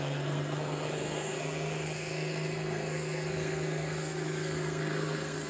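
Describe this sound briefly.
John Deere pulling tractor's engine running hard under full load as it drags the weight sled.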